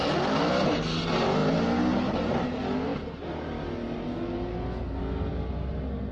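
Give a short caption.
Toyota GR Supra (MKV) engine heard from inside the cabin during a quarter-mile drag pass.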